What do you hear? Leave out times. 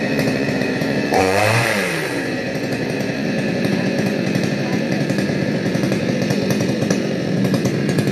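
Two-stroke gasoline chainsaw running.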